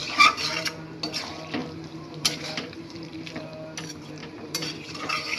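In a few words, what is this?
spatula stirring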